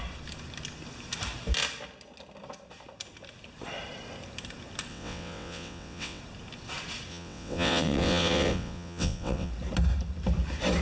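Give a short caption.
Hand tools on a pressure-washer pump head: a socket ratchet clicking and steel tools knocking and clinking against the metal as the head bolts are run down snug before torquing.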